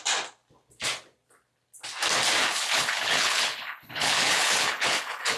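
Blue IKEA woven-plastic shopping bag rustling and crinkling as hands rummage through it, in several irregular bursts.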